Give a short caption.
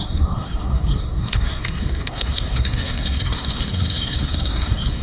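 Lakeside outdoor ambience: insects chirring in a steady high drone over a low rumble.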